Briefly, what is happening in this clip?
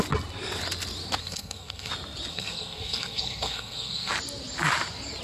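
Football being juggled on the outside of the left foot.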